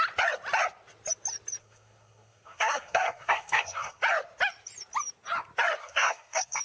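Pembroke Welsh Corgi barking in quick, high yips while herding sheep: a short run at first, then after a pause of about two seconds a long string of about three barks a second.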